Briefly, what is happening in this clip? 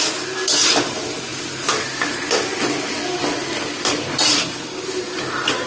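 Metal spatula stirring and scraping taro leaves frying in a heavy black iron karahi, with irregular scrapes and clinks against the pan over a low sizzle.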